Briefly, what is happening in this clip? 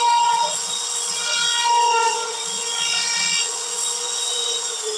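Trim router used as the spindle of a CNC router, cutting into MDF: a steady high whine with cutting noise that swells and eases as the bit works.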